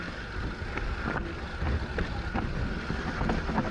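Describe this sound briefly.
Santa Cruz Bronson mountain bike descending a rough trail: the tyres and the frame, chain and parts of the bike clatter constantly with irregular knocks and rattles over the ground, with a steady high-pitched buzz running underneath at times.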